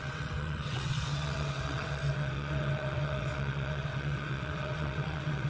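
Kobelco crawler excavator's diesel engine running steadily as it works its boom and bucket, with a faint high whine from about one to three and a half seconds in.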